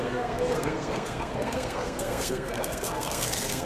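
Crinkling and crackling of a trading card pack's foil wrapper being handled, sharpest about two and a half seconds in, over low voices talking in the room.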